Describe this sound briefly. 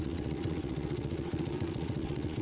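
Honda Ape's air-cooled single-cylinder four-stroke, bored up to 80cc with a high-lift cam, idling steadily through an OVER aftermarket muffler whose silencer-end baffle has been removed.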